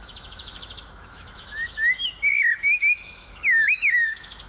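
Wild songbird singing: a fast, high trill, then a run of clear whistled notes that slide up and down.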